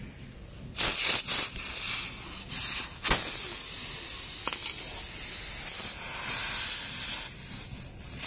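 Air hissing out of the puncture in a tubeless tyre, starting about half a second in and coming and going in uneven surges while the plug-insertion needle is worked into the hole, with a few sharp clicks. The tyre is losing its pressure through the opened puncture.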